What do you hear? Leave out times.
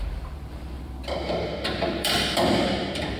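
Light metallic clicks and knocks from an Allen key and small screws as an engine-control unit is screwed onto a metal mounting bracket.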